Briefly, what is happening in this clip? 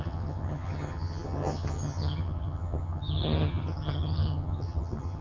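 Birds chirping here and there over a steady low rumble.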